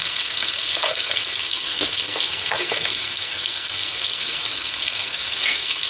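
Marinated chicken pieces frying in oil in a pan: a steady sizzle with scattered crackles and one sharp pop near the end.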